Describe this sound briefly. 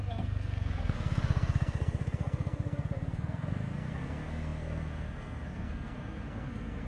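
Road vehicle engines running on a mountain road.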